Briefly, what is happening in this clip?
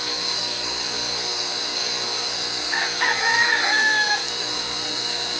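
Steady electrical hum with a high whine.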